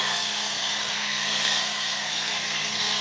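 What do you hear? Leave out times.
Pressure washer running with a steady motor hum while a foam cannon sprays suds with a hiss.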